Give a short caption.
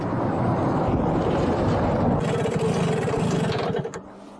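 Kreidler Florett moped's 50 cc single-cylinder two-stroke engine running with wind on the microphone.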